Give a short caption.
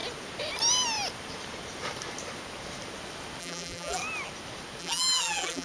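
Ten-day-old kittens mewing.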